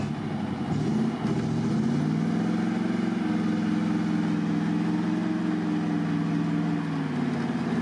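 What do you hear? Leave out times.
Off-road vehicle's engine working under load to pull out of mud.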